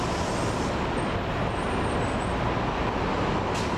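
Steady city street traffic noise: a continuous mix of passing cars and other motor vehicles with no single event standing out.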